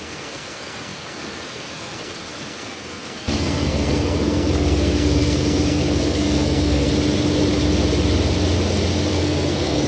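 Steady hiss of falling water, then, about three seconds in, a sudden switch to a louder steady mechanical drone: a low rumble with a held hum above it.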